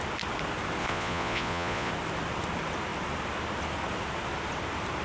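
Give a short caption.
Steady rain falling, an even hiss, with a few sharp taps.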